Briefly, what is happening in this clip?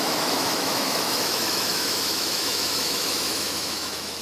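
2000 Dodge Dakota's V8 engine, with about 197,700 miles on it, running steadily at idle just after starting, heard with the hood open.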